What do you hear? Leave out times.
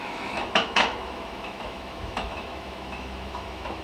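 Sharp metallic clanks and clicks from a hydraulic shop press and steel gearbox parts as components are pressed onto a gearbox main shaft.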